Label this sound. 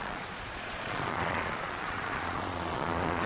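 rain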